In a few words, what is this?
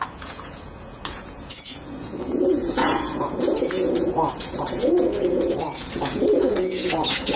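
baby bird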